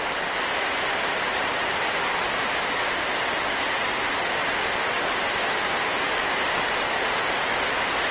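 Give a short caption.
Heavy rain pouring down steadily, a dense even rush.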